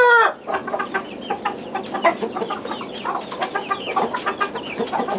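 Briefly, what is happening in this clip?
A rooster crowing.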